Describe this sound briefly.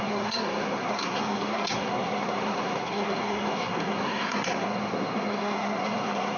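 Steady hum of a running shop heater, with several scattered sharp metal clinks.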